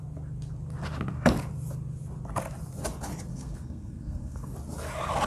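Cardboard box being opened by hand: a few light taps and clicks of the cardboard flaps, then a brief rustle near the end, over a faint steady low hum.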